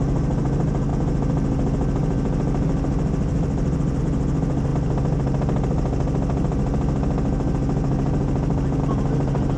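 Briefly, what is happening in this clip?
Helicopter in flight: a steady, loud drone of engine and rotor with a constant low hum that does not change.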